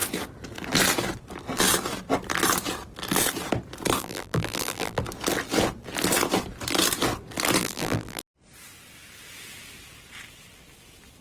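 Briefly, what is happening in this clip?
Slime being pressed and squeezed by hand, its air pockets crackling and popping in quick sharp clicks.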